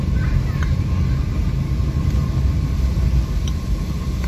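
Car engine and tyre noise heard from inside the moving car's cabin: a steady low rumble.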